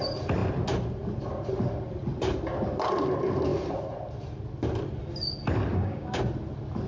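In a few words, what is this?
bowling ball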